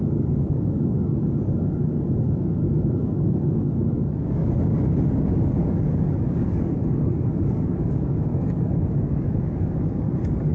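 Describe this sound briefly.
Steady low rumble of a Boeing 767-400ER's jet engines and airflow, heard from inside the cabin.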